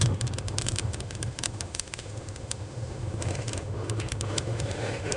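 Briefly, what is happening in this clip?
Wood campfire crackling, with frequent irregular sharp pops and snaps over a low steady rumble. Birds call faintly in the background.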